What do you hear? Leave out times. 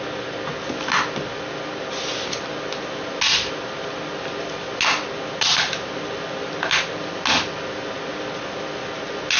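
Cowboy boot heels stamping on a small black plastic gadget on a hard floor: a series of sharp cracks and clacks, about twenty of them at irregular intervals, some in quick pairs.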